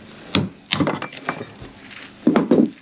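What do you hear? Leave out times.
Irregular sharp knocks and taps of a hand tool struck against a skin-fitting nut to work it loose, a few with a brief metallic ring.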